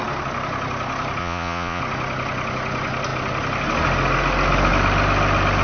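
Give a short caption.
Case Maxxum 5130 tractor's diesel engine running while the front loader is raised on its hydraulics.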